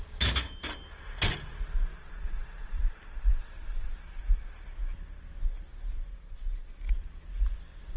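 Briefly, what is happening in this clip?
Uneven low rumbling and thumps, as of wind buffeting the microphone over a running heavy wrecker.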